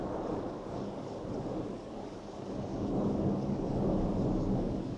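Thunder rumbling, the roll growing louder about three seconds in and staying strong until near the end.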